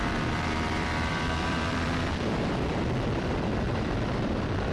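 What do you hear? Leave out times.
Ducati 748 SP's 90-degree V-twin running through a 50mm Termignoni race exhaust while riding at speed, with wind rush on the microphone.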